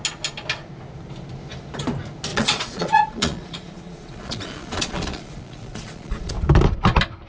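Metal clicks and clanks from the deck-lift linkage of an Exmark Lazer Z zero-turn mower as the mowing deck is lowered, with a heavier thump and rattle about six and a half seconds in.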